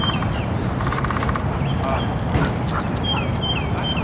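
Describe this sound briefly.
Birds calling: a series of short falling chirps.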